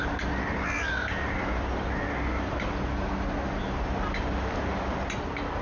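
A crow cawing twice in quick succession, harsh falling calls, with a fainter third call about one and a half seconds in.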